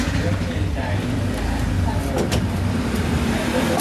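Konica Minolta HQ9000 high-speed printer running as it feeds 300 g card stock, a steady mechanical hum with occasional sharp clicks.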